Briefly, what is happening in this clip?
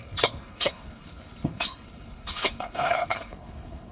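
Metal clinking and clanking on a Lodge 5-quart cast-iron Dutch oven hung from a chain over a campfire, as its lid, wire bail and chain knock together and a utensil works in the pot.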